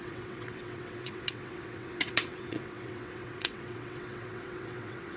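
Mostly quiet room with a faint steady hum, broken by a few light clicks and taps as pens and a marker are handled and set on the desk.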